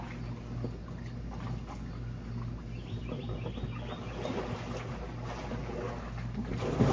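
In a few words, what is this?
splash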